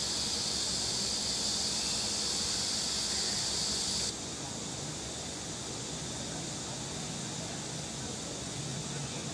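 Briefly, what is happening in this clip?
Cicadas droning in a steady, high-pitched buzz, with a faint low hum underneath.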